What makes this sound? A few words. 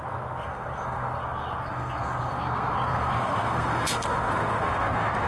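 birdsong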